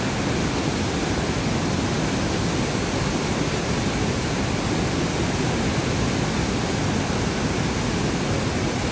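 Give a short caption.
Fast-flowing river water rushing: a steady, unbroken rush, fullest in the low range.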